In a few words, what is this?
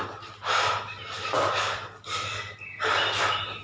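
breathing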